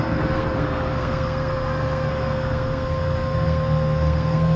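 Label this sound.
bow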